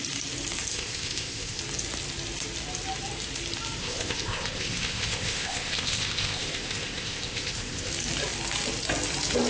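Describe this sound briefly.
Chopped onions sizzling as they fry on a hot black tava (flat griddle): a steady sizzle with scattered crackles, and a metal spatula scraping and stirring them.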